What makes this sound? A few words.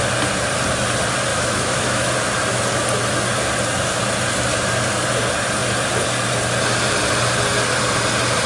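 machine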